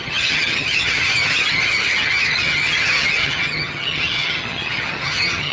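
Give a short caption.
A large flock of wild parrots screeching and squawking all at once, a loud, continuous high-pitched din.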